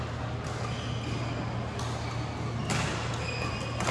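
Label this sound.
badminton racket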